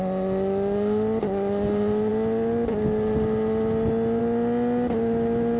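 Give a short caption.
Sport motorcycle engine at high revs on track, its pitch climbing and stepping at gear changes.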